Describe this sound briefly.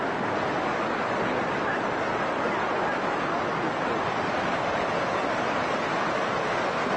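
Muddy river in flash flood, its fast brown water rushing with a steady, unbroken noise.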